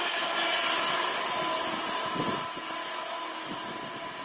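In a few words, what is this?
passenger train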